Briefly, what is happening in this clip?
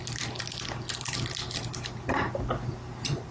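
Light clicks and rustles of trading cards and small objects being handled and set down on a wooden table.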